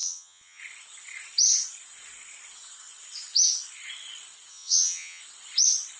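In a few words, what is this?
bird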